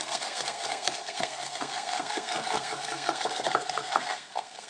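Boar-bristle shaving brush whipping shaving-soap lather in a hand-held bowl: a fast, steady wet swishing and clicking of the bristles against the bowl's sides as the lather builds.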